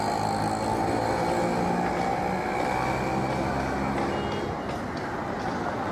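Street traffic: vehicle engines running steadily on a city road, with a short high beep about four and a half seconds in.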